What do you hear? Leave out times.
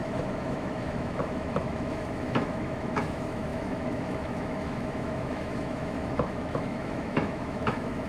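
Wooden spatula stirring and tossing rice in a frying pan, with scattered light clicks as it taps and scrapes the pan, over a steady hum.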